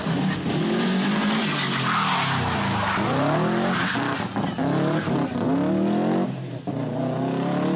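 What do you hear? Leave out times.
Subaru rally car's engine revving hard, its pitch climbing and dropping again and again through gear changes and lift-offs as it is driven sideways through tight tarmac corners, with some tyre squeal.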